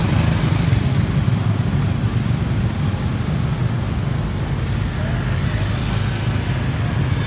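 Motorcycle and scooter engines running at low speed as they ride past, a steady low hum.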